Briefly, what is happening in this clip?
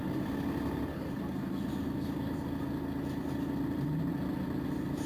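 Mercedes-Benz Citaro G C2 articulated bus idling at a stop, its engine running with a steady hum.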